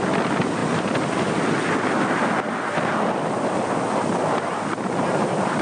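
Loud, steady rush of wind buffeting the microphone over water noise from a fishing boat running at speed, with a few brief dips in level.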